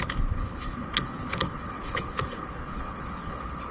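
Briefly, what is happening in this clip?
Outdoor bird-feeder sounds.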